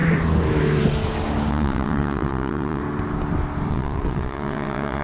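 An engine drones at a steady pitch over a constant hiss.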